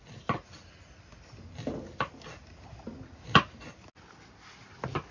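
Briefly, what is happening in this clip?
Food being chopped with a knife on a wooden board.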